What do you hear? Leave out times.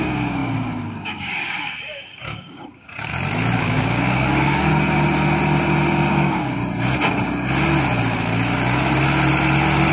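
Mahindra Arjun tractor's diesel engine working hard under a heavy load, its pitch rising and falling as it revs up and down.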